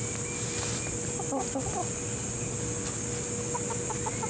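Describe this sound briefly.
Chickens clucking while foraging close by.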